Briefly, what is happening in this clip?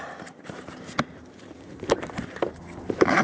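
Close-up handling noise from a camera set down on slippery ground: irregular knocks and scrapes, with plastic crinkling against the microphone as the camera shifts.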